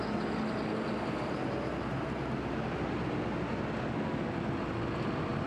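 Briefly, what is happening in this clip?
Diesel engines of large farm tractors, Fendt Vario and John Deere, running as they drive past one after another in a slow convoy.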